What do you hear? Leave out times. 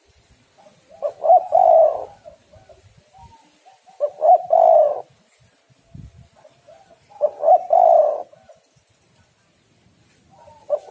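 Female spotted dove cooing.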